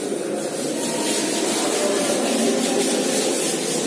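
A handheld eraser rubbing back and forth across a whiteboard, wiping off marker writing: a continuous dry rubbing noise.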